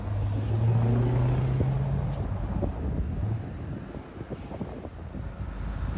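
Scania truck's V8 diesel engine pulling away, a low drone that rises slightly in pitch about a second in and fades after about two and a half seconds.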